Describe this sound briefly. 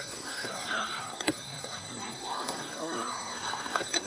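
Indistinct, overlapping shouting from players and onlookers during a scuffle at an Australian rules football match, with several sharp clicks scattered through it.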